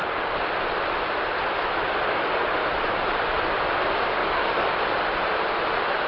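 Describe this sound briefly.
Surf on a shallow sandy beach: low waves breaking and washing up the sand, heard as a steady, even rush of water with no single breaker standing out.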